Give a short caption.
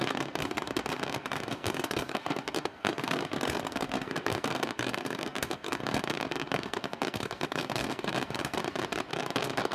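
Fireworks display: aerial shells bursting in a dense, unbroken barrage of bangs and crackling.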